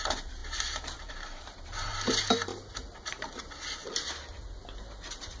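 Rustling and light scraping of a printer's motor cable being pulled through a slot in the frame, with a few small clicks and knocks as the wires rub against the frame.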